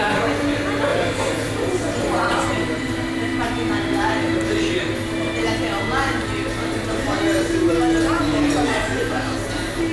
milazzo, harbour - cafe bar, early morning
cafe bar in the harbour area, night shifters of all kind are here after a stormy night